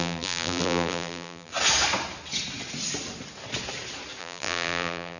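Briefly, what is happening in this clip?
Cardboard shipping box and its packing being handled: a run of thumps, knocks and scraping cardboard as the flaps are pulled open and the boxed mini bike is shifted and lifted.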